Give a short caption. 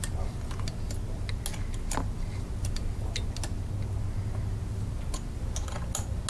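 Small, scattered metal clicks and taps of an Allen key and lever hardware being worked by hand at a motorcycle handlebar lever mount.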